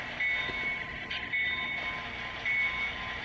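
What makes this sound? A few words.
model train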